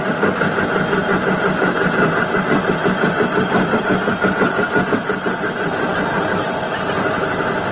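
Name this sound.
machinery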